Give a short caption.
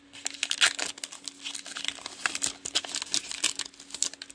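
Wrapper of a Prizm football trading-card pack being torn open and crinkled.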